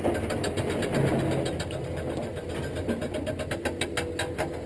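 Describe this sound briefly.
Caterpillar 320D hydraulic excavator's diesel engine running steadily while it works its boom and bucket.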